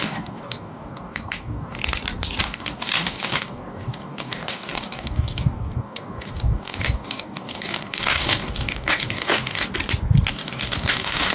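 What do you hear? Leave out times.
Plastic retail packaging pouch being handled and opened by hand: irregular crinkling and rustling of the plastic with sharp clicks and taps, in bursts with quieter pauses between.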